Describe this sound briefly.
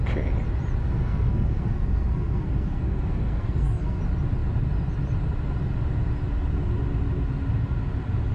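Cockpit noise of a Learjet 60XR on its landing rollout: the twin turbofans running in reverse thrust over a steady low rumble from the wheels on the runway.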